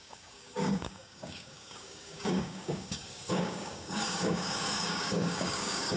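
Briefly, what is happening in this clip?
GWR 4575-class 2-6-2 tank steam locomotive moving slowly past at close range, hissing steam with a regular beat of chuffs and knocks from the running gear.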